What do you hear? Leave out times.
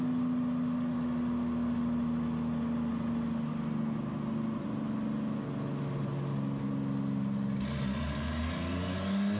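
Turbocharged Jeep Cherokee XJ engine making a dyno pull. It runs steadily.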